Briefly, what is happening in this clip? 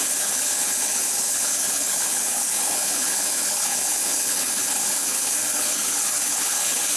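Homemade bandsaw mill sawing through an elm log: a steady high hiss of the blade in the wood over an even hum from the drive, with no change in pitch or level.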